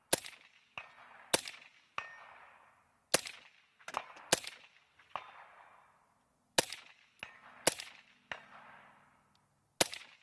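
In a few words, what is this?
rifle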